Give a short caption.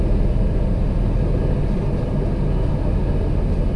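A truck engine running steadily with a low rumble, heard from inside the cab while the truck is maneuvered at a loading dock.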